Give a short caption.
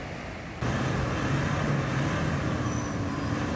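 Steady rush of ocean surf breaking on the shore, with wind rumble on the microphone.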